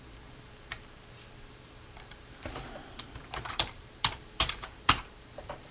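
Typing on a computer keyboard: a faint click about a second in, then a quick run of keystrokes from about halfway, the last one the loudest.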